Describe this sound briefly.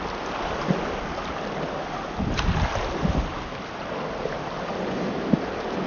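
River whitewater rushing and splashing steadily, with wind buffeting the microphone.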